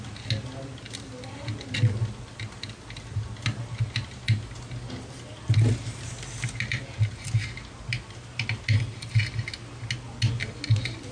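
Irregular small clicks and taps of a screwdriver and wire ends being worked into the screw terminals of a small circuit board, over a low steady hum; the clicking dies away near the end.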